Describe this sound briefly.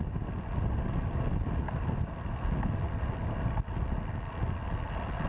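Steady wind rush and road rumble on a bicycle-mounted action camera's microphone while riding on asphalt, with a few faint knocks from bumps in the road.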